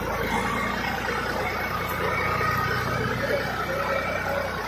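TAFE 9500 tractor's diesel engine running steadily at low revs as the backhoe-loader tractor moves off slowly.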